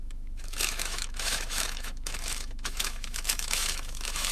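Paper takeout bag crinkling and rustling as a hand digs into it and handles the wrapped food inside. It starts a moment in, after a brief pause, and then runs as a near-continuous stream of crackles.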